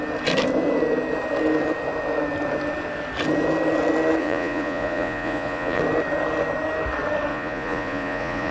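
Handheld immersion blender running on high speed, pureeing cooked carrot soup in an enamel pot. Its motor hum wavers in pitch as the blade works through the soup, over a steady high whine, with a few brief sharp clicks.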